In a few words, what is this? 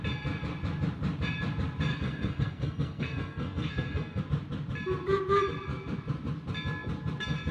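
steam locomotive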